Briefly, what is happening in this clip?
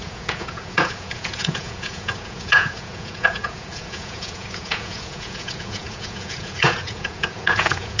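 Scattered small metal clicks, taps and scrapes as a screwdriver works the terminal screws and small metal parts of a vintage crank telephone's baseplate.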